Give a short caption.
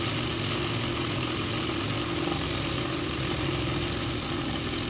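RANEW 130 zigzag sewing machine stitching free-motion embroidery, with a steady hum of the running machine and needle.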